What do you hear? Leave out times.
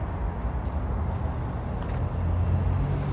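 Steady low background rumble with no distinct event.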